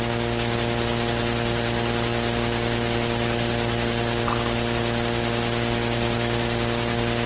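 Steady electrical hum with hiss, unchanging throughout, with one faint click about four and a half seconds in.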